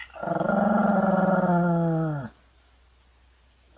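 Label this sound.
dog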